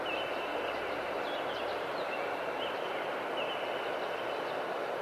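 Shallow river rushing steadily over a stony bed. Thin high tones sound above it three times, each held for a moment with small upward flicks.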